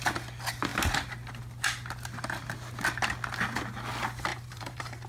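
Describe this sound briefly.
Plastic clicks and knocks of a toy foam-dart blaster being handled, its catches and buttons pressed while trying to release the magazine.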